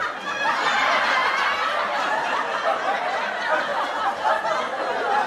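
A group of people laughing together. The laughter cuts off suddenly near the end and is followed by a brief burst of sound.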